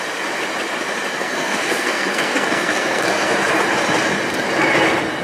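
Stainless-steel passenger cars of a passing VIA Rail train, their wheels clattering on the rails, with a steady high ringing tone over the clatter. The sound swells a little near the end, then eases.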